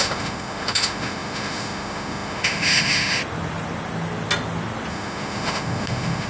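Scattered light clicks and rustles of a recurve bow and arrow being handled, with one sharp, loud click near the end.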